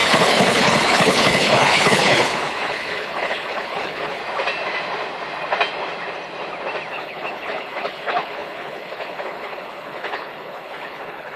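Container wagons of a freight train rolling past on the rails, loud until the last wagon goes by about two seconds in. Then the wheels' clickety-clack fades steadily as the train draws away, with a few sharper clicks from the rail joints.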